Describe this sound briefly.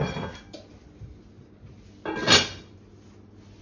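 Lid being set onto a white enamelled Dutch oven.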